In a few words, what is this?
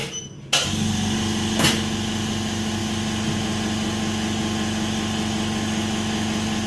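machine motor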